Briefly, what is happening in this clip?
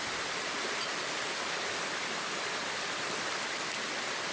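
Steady rush of flowing water.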